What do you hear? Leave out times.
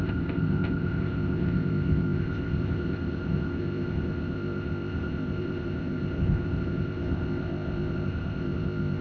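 Boeing 737-700's CFM56-7B turbofan engines running at taxi idle, heard inside the cabin over the wing. It is a steady rumble carrying a fixed low hum and a fainter, higher steady tone, unchanging throughout.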